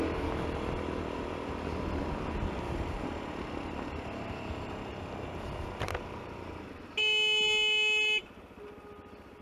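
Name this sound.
motorcycle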